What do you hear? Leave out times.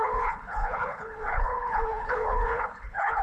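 A pack of hunting hounds baying and howling out of sight, many voices overlapping in a continuous chorus.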